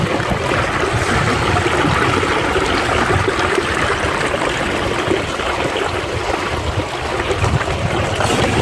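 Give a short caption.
Water running steadily down a small gold-prospecting sluice box, flowing over the sluice mat and washing sand through it.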